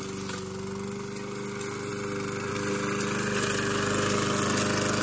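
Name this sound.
lawn mower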